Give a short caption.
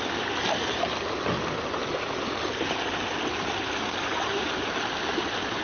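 Small shallow river running over rocks, a steady rush of water.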